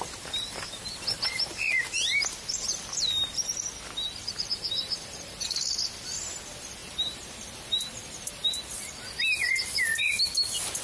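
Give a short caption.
Wild songbirds chirping and calling: short high chirps and quick trills from several directions.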